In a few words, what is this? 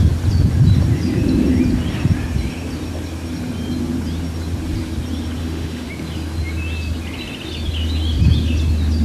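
wind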